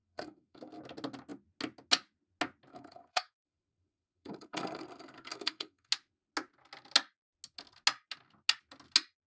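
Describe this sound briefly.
Small magnetic balls clicking and snapping together: single sharp clicks.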